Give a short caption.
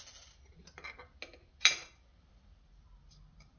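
Small metallic clicks and scrapes as the compressor cover is worked off a small turbocharger by hand.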